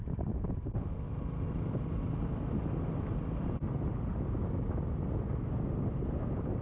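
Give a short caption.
Riding noise from a scooter on the move: wind rushing over the camera microphone, with engine and road noise underneath.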